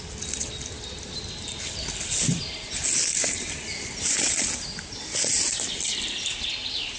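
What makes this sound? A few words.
footsteps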